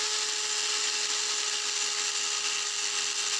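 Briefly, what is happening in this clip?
Handheld angle grinder: a few knocks and clicks as it is handled.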